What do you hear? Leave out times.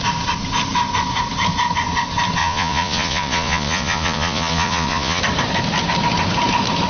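A 7½-inch gauge live steam locomotive working past.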